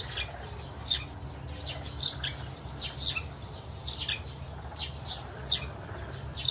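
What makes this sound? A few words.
bird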